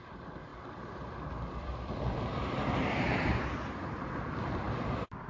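A car passing along the road, its tyre and engine noise swelling to a peak about halfway and then easing off. The sound cuts off abruptly just over four and a half seconds in, and another vehicle's noise begins to build near the end.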